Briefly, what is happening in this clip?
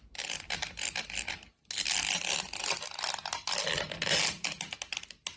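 Rapid tapping and scratching of metal claw-tip finger rings on picture frames: first on a frame covered in seashells, later on a red photo frame still in its plastic wrap. Quick irregular clicks, in places like fast typing, mixed with stretches of scratchy rubbing.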